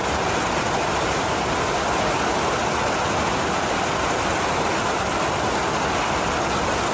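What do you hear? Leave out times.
Rain falling steadily, an even hiss.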